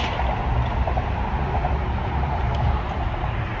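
Steady low outdoor rumble with no distinct events.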